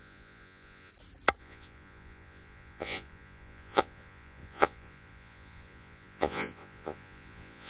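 Chopping: about seven sharp strikes at uneven intervals, a couple of them trailing into a short scrape.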